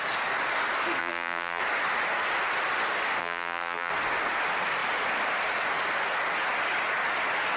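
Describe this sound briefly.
Audience applauding in a concert hall.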